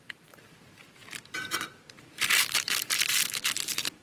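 A small packet being crinkled and torn open by hand: a little rustling, then a loud run of crackling crinkles lasting nearly two seconds.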